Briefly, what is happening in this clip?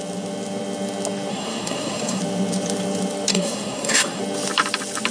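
Chopped vegetables frying in oil in an aluminium kadai with a faint sizzle.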